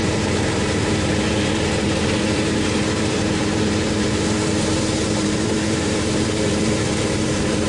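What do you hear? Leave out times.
Tractor engines running steadily, driving tractor-drawn forage harvesters that chop green fodder and blow it into trailers.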